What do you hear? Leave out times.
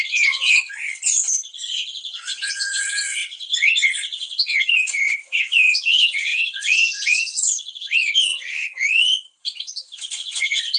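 Several songbirds singing and chirping at once in a dense, unbroken chorus of quick high chirps, whistled glides and rapid trills.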